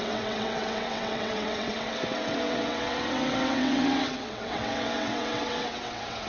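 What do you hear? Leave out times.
Ford Escort Mk2's BDG four-cylinder rally engine heard from inside the cabin, revving up steadily under acceleration.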